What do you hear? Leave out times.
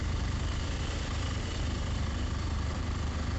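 Vehicle engine running steadily while driving, heard loud from inside the cab, with a strong low hum.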